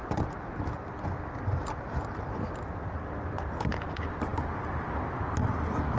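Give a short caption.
Irregular clusters of sharp clicks, rattles and scrapes.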